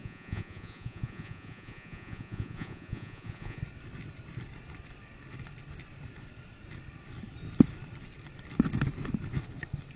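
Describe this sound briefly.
Mountain bike rolling down a dirt forest trail: a steady low rumble of the tyres on the ground, with scattered sharp knocks and rattles as the bike goes over bumps.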